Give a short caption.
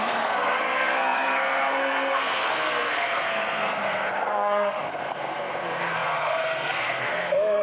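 Rally car engines at high revs, the pitch climbing and dropping through gear changes as the cars are driven hard.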